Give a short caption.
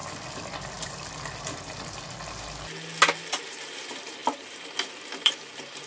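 Food sizzling in a pan, stirred with a metal utensil that clinks and scrapes against the pan in sharp, irregular strikes.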